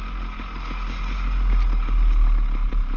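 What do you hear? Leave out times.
Wind buffeting a helmet-mounted camera's microphone during a fast ride down a dirt trail, a low rumble that swells and fades, with the bike's rattle and a few knocks over the rough ground.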